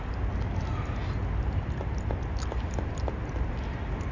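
Tabby cat eating wet cat food from a bowl: a string of small, irregular wet chewing and lapping clicks over a low steady rumble.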